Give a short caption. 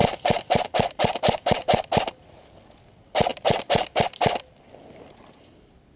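Airsoft rifle firing: a few single shots.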